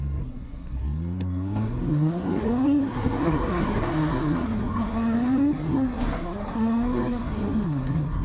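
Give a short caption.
Nissan Cefiro A31's engine, straight-piped with no muffler, heard from inside the cabin as the car pulls away: the engine note climbs and drops several times with the gear changes, in two runs.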